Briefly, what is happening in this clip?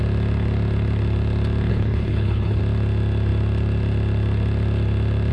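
Plow truck's engine running at a steady speed with a constant hum.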